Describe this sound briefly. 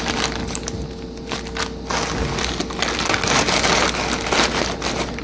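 Small clear plastic bags crinkling and rustling in irregular bursts as they are handled and pushed into a fabric pouch.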